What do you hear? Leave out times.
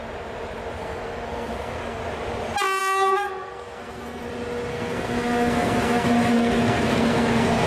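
ET22 electric locomotive hauling a container freight train, approaching and growing steadily louder.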